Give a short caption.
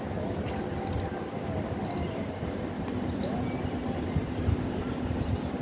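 Outdoor ambience: wind rumbling and buffeting on the phone microphone.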